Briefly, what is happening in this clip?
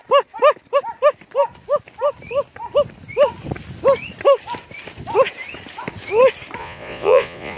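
Men's rhythmic shouted war cries, short rising-and-falling 'hu' calls.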